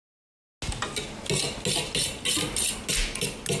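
Egg, milk and cinnamon batter being beaten in a stainless steel bowl, the utensil clicking and scraping against the metal in an irregular run of taps, about two to three a second, starting about a second in.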